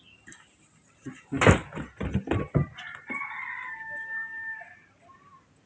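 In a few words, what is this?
rooster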